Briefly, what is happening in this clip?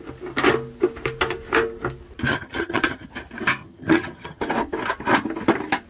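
A steady high insect drone with short chirps.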